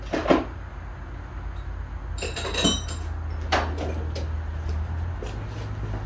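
A few sharp knocks and clunks over a low steady hum that steps up slightly in pitch near the end.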